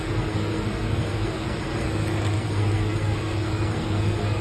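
Hot chicken broth being poured or ladled into a ceramic bowl of tinola, over a steady low hum.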